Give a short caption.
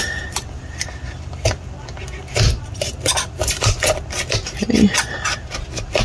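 A thin metal blade working under a laptop battery's adhesive, scraping with irregular sharp clicks against the cells and the aluminium case as it cuts through the glue.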